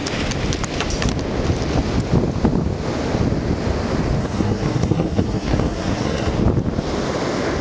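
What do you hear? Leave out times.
Wind buffeting the microphone over the steady noise of ocean surf, with many irregular crackles and knocks.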